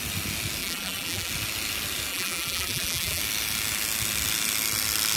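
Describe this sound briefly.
Battery-powered Fisher-Price TrackMaster Thomas toy engine running on plastic track pulling two coaches.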